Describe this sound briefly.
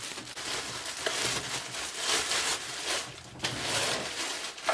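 Clear plastic bag crinkling and rustling as it is handled and pulled off a chop saw.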